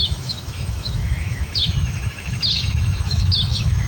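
A bird chirping, a few short high chirps spaced about a second apart, over a faint low rumble.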